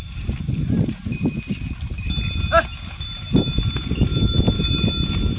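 Bells on working bullocks ringing as the animals pull blade harrows, over a heavy low rumble of wind on the microphone. A short rising-and-falling call comes about two and a half seconds in.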